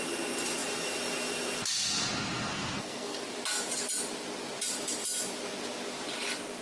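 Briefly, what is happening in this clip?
Metalwork on a steel square-tube frame: irregular sharp metallic knocks and clanks, some in quick clusters, over a steady background tone that shifts abruptly several times.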